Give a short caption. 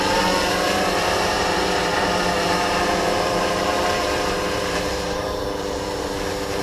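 Flip Sport quadcopter's brushless motors and propellers whining as it hovers low.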